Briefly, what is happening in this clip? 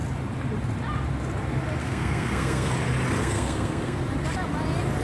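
Street ambience: a steady low rumble and hum, like traffic, under scattered voices of people close by.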